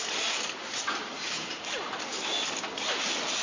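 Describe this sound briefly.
Machinery noise of an automated motorcycle-engine assembly line: a dense, steady hiss broken by many short hissing bursts and clicks, with a few faint gliding whines.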